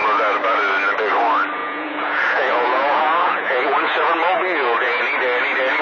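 CB radio receiving channel 28 skip: distant operators' voices coming through the radio's speaker, narrow and hard to make out over a steady hiss, with a steady low tone running underneath.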